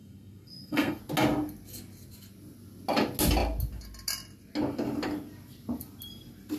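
An aluminium kadai being handled and set down on the pan supports of a gas stove as the burner is lit: a string of sharp metal knocks and clanks, with a brief low rumble about halfway through.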